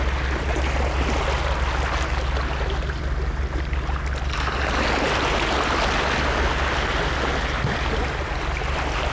pier, Novigrad, Croatia - eavesdropping: waves slither
waves slither on pier